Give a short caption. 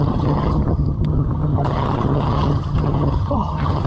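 Wind buffeting the microphone and mountain bike tyres rumbling over a packed-dirt trail during a fast downhill run, a steady loud rush throughout.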